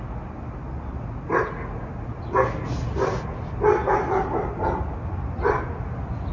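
A dog barking: a run of short barks, about half a dozen spread over four seconds, several close together in the middle.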